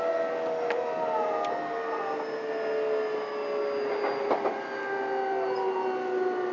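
Running sound inside a JR East E233-series electric train's motor car: the traction motor and inverter whine with several tones slowly falling in pitch as the train slows, over steady rail and wheel noise. A few sharp clicks sound, two of them close together about halfway through, and the whine's pitch pattern changes near the end.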